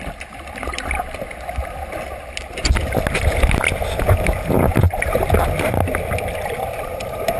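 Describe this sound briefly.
Muffled underwater sound picked up by a camera in a waterproof housing: a steady watery hiss with scattered clicks and crackles.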